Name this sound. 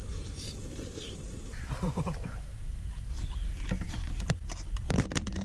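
human voice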